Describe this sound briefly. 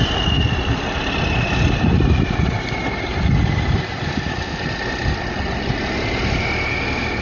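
Mercedes-Benz MBE 4000 12.8L inline-six turbo diesel in a 2007 Freightliner Columbia semi truck, revved several times.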